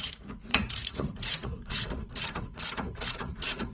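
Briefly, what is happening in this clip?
Hand ratchet wrench clicking in quick runs as it works the strut-to-steering-knuckle bolts on a car's front suspension.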